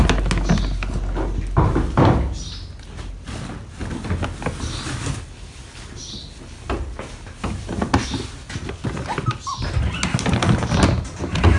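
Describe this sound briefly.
A puppy rummaging with its head inside a plastic bag of dry dog kibble: dense crinkling of the bag and crunching of kibble, a run of short irregular clicks and crackles.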